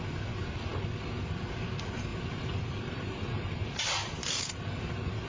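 A revolver being handled over a steady low rumble: two short, sharp noises from the gun about three and a half seconds in, half a second apart.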